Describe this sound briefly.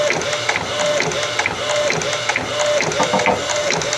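Converted Epson inkjet DTF printer printing a film: the print-head carriage shuttles back and forth with an evenly repeating whir.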